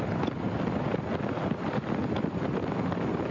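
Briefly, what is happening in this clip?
Military helicopter hovering overhead, its rotor beating steadily, with some wind on the microphone.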